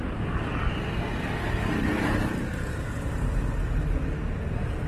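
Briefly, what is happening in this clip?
Town street traffic heard from a moving car.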